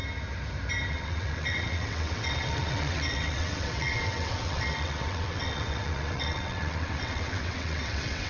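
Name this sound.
diesel locomotive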